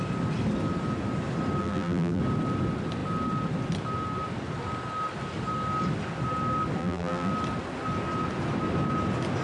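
A construction machine's reversing/travel alarm beeping steadily, one evenly spaced single-tone beep a little over once a second, over the low running of excavator diesel engines.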